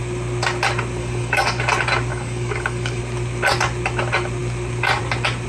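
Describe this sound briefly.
Scattered clicks and clinks of a metal spark-plug wrench being worked as a new spark plug is threaded into a chainsaw's cylinder head, in small clusters over a steady low hum.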